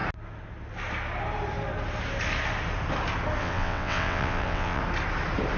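Ice hockey game play in an arena: scattered sharp knocks of sticks and puck over a steady noisy background with faint voices.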